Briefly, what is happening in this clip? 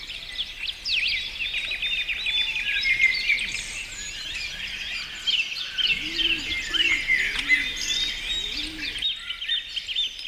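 A chorus of small birds chirping: many quick, high, overlapping chirps.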